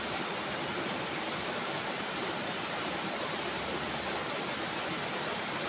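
Steady rush of flowing river water, with a thin, high insect trill running through it that breaks off briefly now and then.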